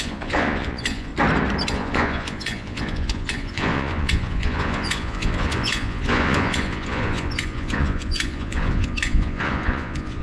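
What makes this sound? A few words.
trailer curtain buckles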